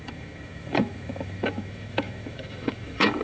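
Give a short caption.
Scattered sharp clicks and knocks close to a bicycle's handlebar-mounted camera.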